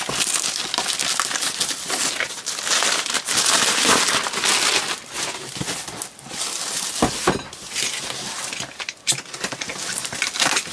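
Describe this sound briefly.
Thin black plastic wrapping crinkling and rustling as it is pulled off and handled around a boxed toy. There are a few sharp clicks.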